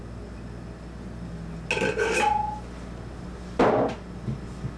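A small glass of chili powder knocking against a stainless steel mixing bowl: a few ringing clinks about two seconds in, then one heavier knock about four seconds in.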